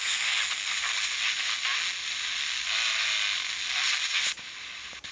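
FM radio static from a Sony Ericsson phone's FM radio tuned to a frequency with no station: a loud, even hiss that drops abruptly to a softer hiss just before the end, with a few faint ticks.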